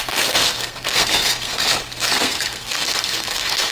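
Clear plastic packing bag crinkling and rustling in irregular bursts as it is handled and worked open by hand, with one sharp snap near the end.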